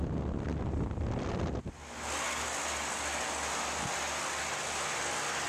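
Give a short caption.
Old Lennox air-conditioner condenser unit running: its fan makes a steady whoosh over a low, evenly pulsing hum.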